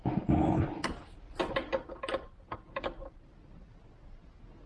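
Rustling and rubbing, then a quick run of light, irregular clicks as a hydraulic trim hose fitting on a Volvo Penta SX Cobra gimbal housing is worked and turned by hand.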